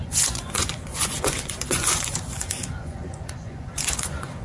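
Crinkling of a clear plastic packaging sleeve around a sheet of enamel dots as it is handled and turned over, with scattered soft crackles and one sharper click about a second in.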